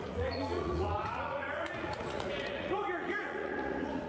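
A basketball bouncing on a gym floor during play, with players' voices echoing around the hall.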